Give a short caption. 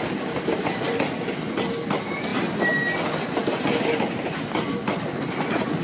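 Freight train of tank wagons passing close by, hauled by a Class 60 diesel locomotive.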